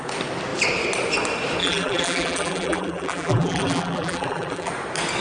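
Table tennis ball clicking off paddles and table in a rally, with more ball clicks from other tables around it and a few short high-pitched squeaks.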